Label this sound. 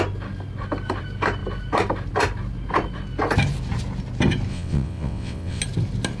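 drill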